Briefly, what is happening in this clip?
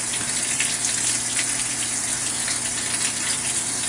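Water spraying into the drum of a Brastemp Vantage top-load washing machine during its fill, before the wash starts.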